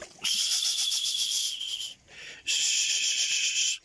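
Pakistani bully dog on a leash letting out two long, high-pitched whining squeals, each over a second long, then a sharp bark at the very end.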